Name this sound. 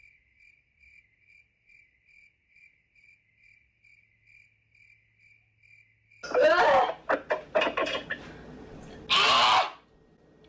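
cricket, cough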